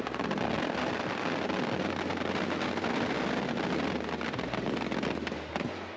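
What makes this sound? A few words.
firecrackers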